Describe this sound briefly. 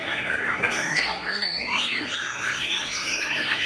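Several caged white-rumped shamas (murai batu) singing at once: a dense, unbroken tangle of overlapping whistles, rising and falling slurs and chattering phrases.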